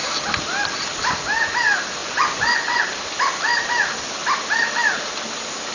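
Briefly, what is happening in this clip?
Tui singing faintly.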